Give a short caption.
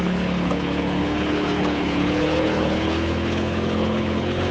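Off-road vehicle's engine running steadily as it drives along a bumpy dirt trail, its note rising and falling gently with the throttle.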